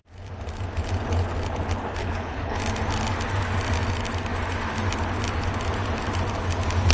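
Wind buffeting the microphone of a bicycle-mounted action camera while riding, a steady low rumble mixed with road and traffic noise and scattered clicks and rattles; it grows louder about seven seconds in.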